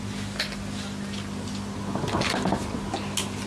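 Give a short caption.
Scattered rustles and short sharp clicks from baby clothes, their plastic tag fasteners and a pair of scissors being handled, over a steady low hum.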